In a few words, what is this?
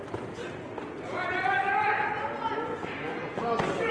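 shouting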